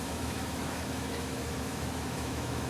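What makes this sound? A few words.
industrial machine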